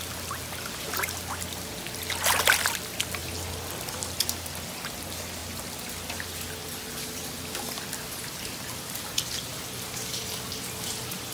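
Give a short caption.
Rain falling and runoff water trickling and pouring, with scattered drips and a faint low hum underneath.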